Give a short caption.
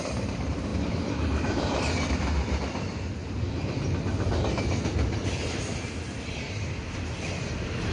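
A fast double-stack intermodal freight train's cars rolling past close by on a tight curve: wheels rattling over the rails with squealing from the wheels in the bend.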